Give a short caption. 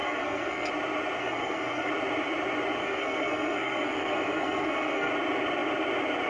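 Steady FM receiver hiss from an Icom IC-9700 transceiver's speaker on the 2-metre satellite downlink. No voice comes through: the AO-91 satellite signal has faded out while the antenna array swings around.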